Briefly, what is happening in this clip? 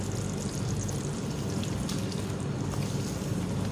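Chicken karahi simmering in an aluminium karahi, a steady bubbling hiss, with a few faint knocks as the lid comes off and a wooden spoon stirs.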